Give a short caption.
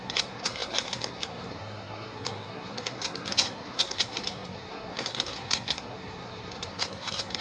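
Stickerless 3x3 speed cube being turned fast in a speedsolve.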